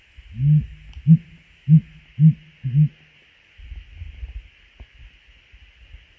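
Male blue grouse hooting in display: a series of five deep, soft hoots about half a second apart, given with the neck sacs inflated.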